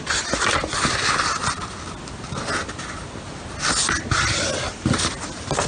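Glossy magazine paper rustling softly as it is unfolded and refolded on a table for an origami crease, with a few sharp crinkles about four seconds in as the fold is pressed down.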